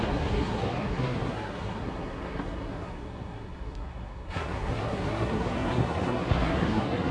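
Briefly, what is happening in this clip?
Surf washing onto a sandy beach, with wind buffeting the microphone.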